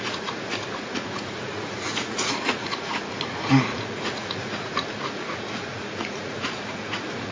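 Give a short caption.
A person chewing a mouthful of beef and vegetable rice bowl.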